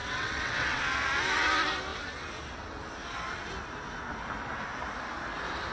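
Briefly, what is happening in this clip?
Small quadcopter's four DYS 3100kv brushless motors spinning 5030 propellers in flight: a buzzing whine whose pitch rises and falls with throttle.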